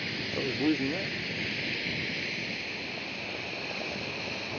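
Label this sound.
gas stove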